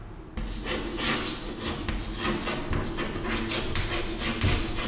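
Chalk scratching and tapping on a chalkboard in a quick run of short strokes as a word is written, starting about half a second in.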